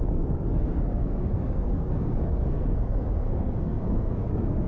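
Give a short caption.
Brown noise: a steady, deep rushing hiss, strongest in the bass and dull in the highs, with no changes or events.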